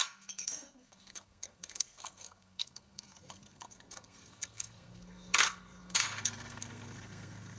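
Light metallic clicks and taps of pliers working at the cam sprocket of a Honda Supra motorcycle engine, then two louder metal knocks past the middle, followed by a steady low hum.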